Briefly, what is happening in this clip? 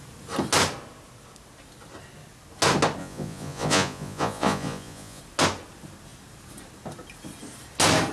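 Irregular clicks and knocks of metal engine parts and hand tools being handled during valve spring installation on a Panhead cylinder head.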